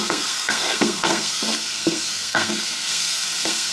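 Onion, garlic and spice masala sizzling in ghee in a pan as the spices roast, with a spoon stirring it and knocking against the pan several times.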